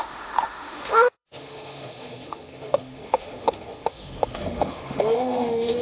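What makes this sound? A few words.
dog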